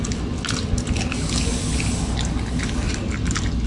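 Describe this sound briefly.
Husky puppy chewing a raw chicken neck, the small bones crunching between her teeth.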